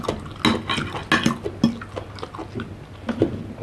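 A metal fork and spoon clicking and scraping on a plate while cutting up steamed squid, with soft chewing. The sharp clicks come mostly in the first two seconds and grow sparse after.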